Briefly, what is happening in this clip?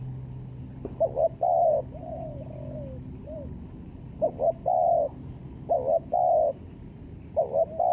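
Spotted dove (tekukur) cooing over and over, its calls coming in groups of two or three deep notes with a softer trailing note. This is the kind of call used as a lure for wild doves.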